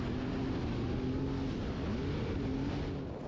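Jet ski engine running under throttle, its whine wavering, dipping and rising again about two seconds in, over heavy wind rush on the microphone. The sound changes abruptly shortly before the end.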